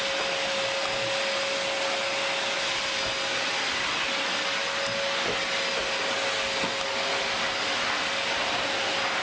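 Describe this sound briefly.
Vacuum cleaner running steadily as it is pushed over carpet: a rush of air with a steady motor whine over it.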